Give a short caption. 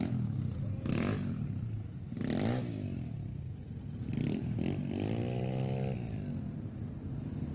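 Motor-vehicle engines running and revving several times, the pitch rising and falling over a steady low drone.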